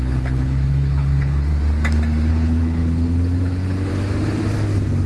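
Jeep Wrangler engine running at low revs as it crawls over a rutted dirt trail. The pitch rises a little about halfway through and eases back near the end. One sharp click about one and a half seconds in.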